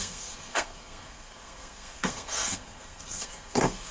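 A few short knocks as a ruler is set down and shifted on a cutting table over cloth, the loudest near the end, with a brief scrape of tailor's chalk on the fabric.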